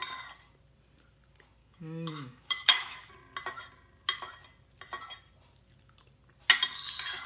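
Metal spoon and fork scraping leftover rice off a ceramic plate in a series of short scrapes, with one longer, louder scrape near the end.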